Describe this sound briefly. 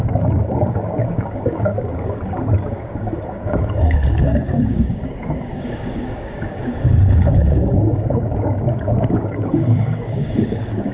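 Scuba diver breathing through a regulator underwater.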